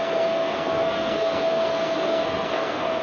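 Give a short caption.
Budapest Metro Line M3 train, a Soviet-built 81-717-type car, running at speed, heard from inside the passenger car.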